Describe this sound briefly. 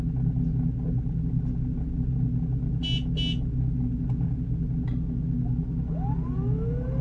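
Boat engine running with a steady low drone.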